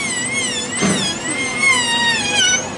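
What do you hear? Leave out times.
Slow-speed dental handpiece spinning a bur at low RPM against a typodont tooth while extending a cavity preparation. Its whine wavers up and down in pitch as the bur loads and unloads.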